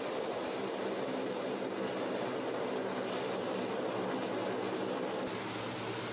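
C-130 Hercules turboprop engines running steadily: a loud propeller drone under a steady high-pitched turbine whine.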